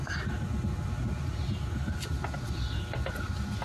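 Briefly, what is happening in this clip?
Light irregular clicks and taps of a gloved hand turning a loosened spin-on oil filter off by hand, over a low steady rumble.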